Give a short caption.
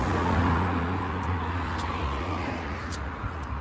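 A car driving past on the road.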